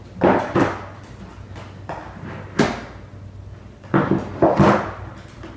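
Small dog in a plastic cone collar stepping down wooden stairs, its paws and the cone's rim knocking on the treads: about six irregular knocks, with a cluster of three near the end.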